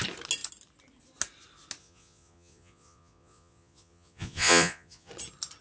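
Light metallic clicks and clinks from a Westclox Baby Ben alarm-clock movement being handled between the fingers, its brass plates and wheels knocking and shifting. A brief, louder rustling noise comes about three-quarters of the way through.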